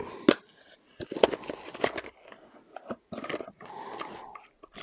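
A cardboard ammunition box being opened and handled, with rustling and sharp clicks of brass rifle cartridges knocking together as they are taken out.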